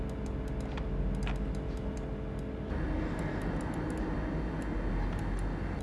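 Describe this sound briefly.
Irregular clicking of a computer mouse and keyboard, many short clicks in no steady rhythm, over a steady low hum.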